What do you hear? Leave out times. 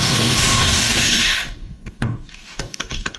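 Handheld electric grinder running against rusted steel on the car's underside, its whine sagging in pitch as it bites and recovering.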